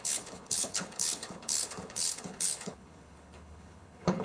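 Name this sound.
ratchet wrench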